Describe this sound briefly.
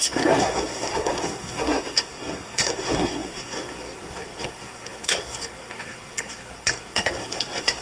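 Soldering work on a metal can: faint scattered clicks and taps of the soldering iron tip and solder wire against the metal, with soft rubbing as the can is handled.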